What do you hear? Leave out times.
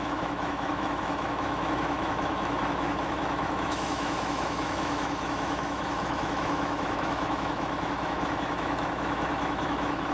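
Detroit Diesel Series 60 12.7-litre six-cylinder turbo diesel in a Freightliner dump truck idling steadily.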